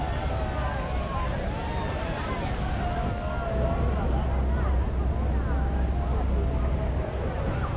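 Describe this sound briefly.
Loud, steady rumbling roar of Niagara's Horseshoe Falls and wind buffeting the microphone in the spray, with a crowd of passengers chattering and calling out over it.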